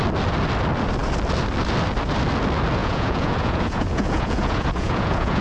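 Strong wind buffeting the microphone in high wind: a loud, steady rushing noise over a deep rumble.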